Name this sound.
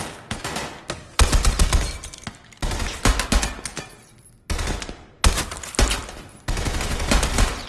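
gunfire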